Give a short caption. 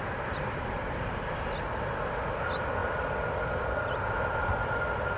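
Twin-engine jet airliner landing and rolling out on the runway: a steady jet rumble that grows steadily louder.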